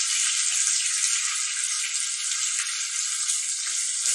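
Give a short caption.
Shallots and a split red chilli sizzling in hot oil in a small tempering ladle, with scattered crackles.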